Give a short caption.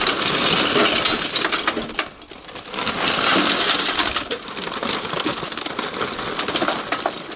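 Charcoal pouring from a paper sack into a metal barbecue grill.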